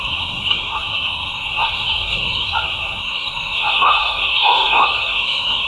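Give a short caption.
Frog chorus: many small frogs calling together in a steady, high-pitched peeping.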